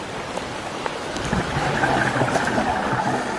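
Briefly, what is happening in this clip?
Underwater sound picked up by a diver's camera.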